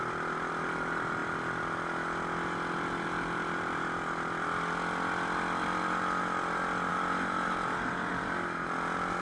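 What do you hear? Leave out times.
Quad bike (ATV) engine running continuously under way, mostly steady, with its pitch stepping up and down a few times as the throttle changes.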